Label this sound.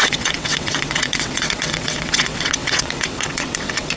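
lighter screw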